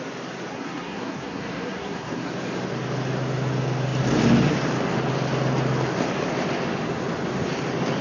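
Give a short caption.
4x4 truck driving slowly over a snowy logging road: a steady rush of engine, tyre and wind noise on the microphone that grows gradually louder.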